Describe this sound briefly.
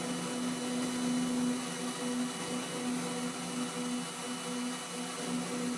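Waldown tool post grinder running at speed, its small wheel grinding inside the bore of a collet chuck body spinning in the lathe. A steady motor hum with a thin high whistle and a hiss of grinding.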